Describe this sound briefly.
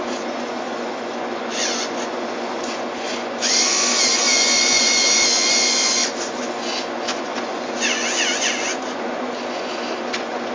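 LEGO Mindstorms motors and gear trains whining as the robot's arm moves CDs.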